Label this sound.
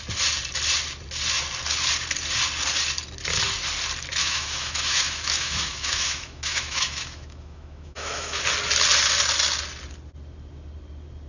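frying food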